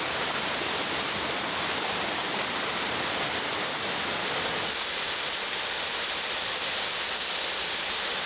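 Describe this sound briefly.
Water rushing and splashing over rock ledges in a small cascade, a steady loud hiss.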